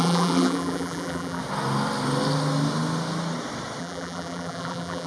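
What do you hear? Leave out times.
Vintage fire engines' engines running as the trucks pull out and drive past one by one.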